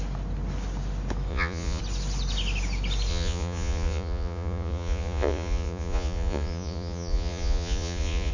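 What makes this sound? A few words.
box handling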